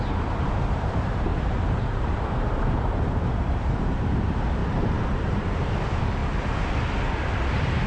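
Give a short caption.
Steady low rumble of city traffic and wind noise on the microphone.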